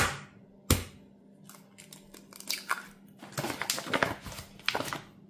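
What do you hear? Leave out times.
Eggs cracked against the edge of a bowl: a few sharp knocks.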